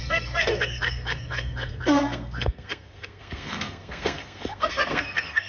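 A person laughing in short, high-pitched giggles, over a low hum that cuts off suddenly about two and a half seconds in.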